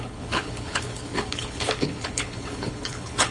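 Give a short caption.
Close-miked chewing of fried chicken: a run of short, irregular wet mouth clicks and smacks over a steady low hum.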